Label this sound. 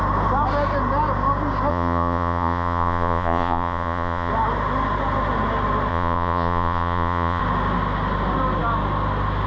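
machinery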